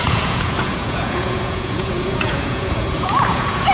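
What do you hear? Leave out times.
Badminton rackets striking a shuttlecock during rallies: several sharp cracks at uneven intervals, echoing in a large sports hall.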